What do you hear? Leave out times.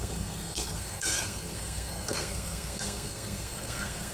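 A metal spoon clicking against the side of a kadai as gulab jamun are turned in hot oil: about seven sharp taps at irregular intervals.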